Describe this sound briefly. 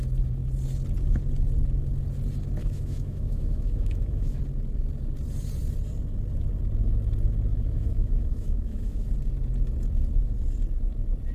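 A car driving: a steady low engine and road rumble.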